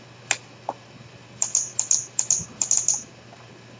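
Computer mouse clicking: two single clicks, then a quick run of about a dozen sharp clicks, as vertices of a polygon are placed and a double-click finishes it.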